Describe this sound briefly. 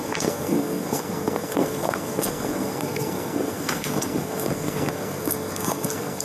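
Close-miked eating of chocolate ice cream cake: chewing and biting with many short, sharp mouth clicks and crunches, over a faint steady hum.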